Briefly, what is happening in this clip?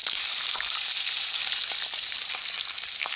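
Cutthroat trout fillets sizzling in a frying pan on a camp stove, a steady hiss full of small crackles and pops that swells louder a couple of times.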